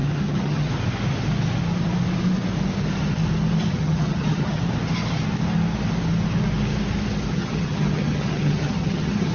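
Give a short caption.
Shrimp and string beans frying in a wok.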